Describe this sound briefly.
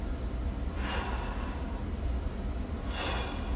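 A man breathing hard while exerting himself through repeated leg lifts.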